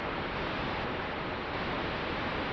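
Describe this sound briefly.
Steady loud rush of wind over the onboard camera's microphone on a radio-controlled P-51 Mustang model in flight, mixed with its motor and propeller, with a faint steady hum underneath.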